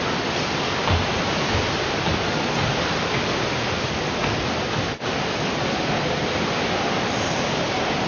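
Steady loud rushing hiss, like air or water noise, with a soft thump about a second in and a momentary break about five seconds in.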